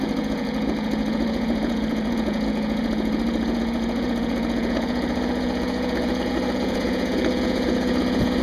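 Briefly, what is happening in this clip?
Small two-stroke outboard motor starting: a few faint clicks of handling the controls.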